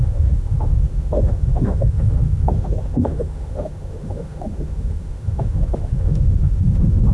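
Wind buffeting the camera microphone in a heavy low rumble that swells near the end, with small knocks and splashes of water against the bass boat's hull.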